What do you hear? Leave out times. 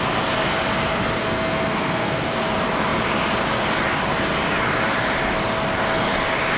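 Steady airport apron jet noise: a constant roar with one steady whine held through it, and a few faint swells of higher noise from time to time.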